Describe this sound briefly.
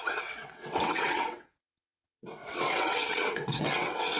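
Metal spoon stirring in an enamel pot of milk, clinking against the pot.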